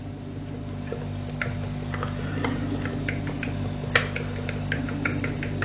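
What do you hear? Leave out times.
Cooking oil pouring in a thin stream from a plastic bottle into an empty nonstick frying pan, with scattered small clicks and ticks over a steady low hum.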